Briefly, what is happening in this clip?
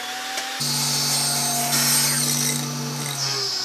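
Woodshop power saws in a string of short cuts.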